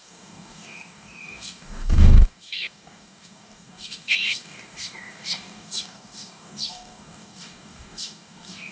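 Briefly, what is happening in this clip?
Cuckoo chick begging while being fed.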